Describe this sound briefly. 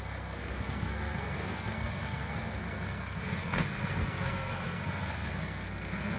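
Valtra farm tractor's diesel engine running steadily.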